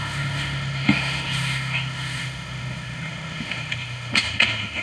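Two sharp knocks in quick succession a little after four seconds, a metal snake hook striking the plastic jar a cobra is being shaken out of, with a fainter knock about a second in. A low steady hum sits underneath and fades away.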